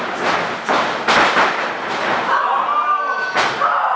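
Thuds of wrestlers' bodies and feet on a wrestling ring's mat, several in the first two seconds with the loudest about one and a half seconds in, and one more near the end. The crowd shouts in between.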